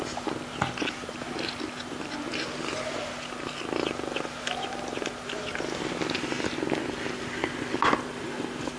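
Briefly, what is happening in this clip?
Kitten purring softly and steadily while it eats, with small scattered clicks of eating.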